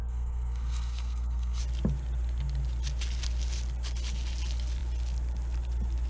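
Two sharp knocks about four and a half seconds apart, the second the louder: a hammer tapping a pin punch to drive a pin out of a wooden musket stock. Under them runs a steady low hum, with faint rustling from hands handling the stock.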